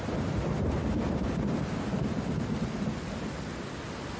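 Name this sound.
thunderstorm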